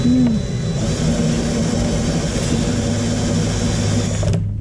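Cordless drill driving a VEVOR wire-stripping machine, spinning its rollers and blade as wire is fed through to strip the insulation off the copper. It winds up in pitch at the start, runs steadily, then cuts off suddenly about four and a half seconds in.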